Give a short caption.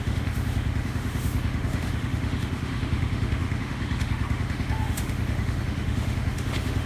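A small engine running steadily throughout, a continuous low hum at an even pitch, with a few faint clicks over it.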